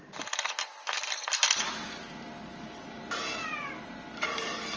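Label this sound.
cat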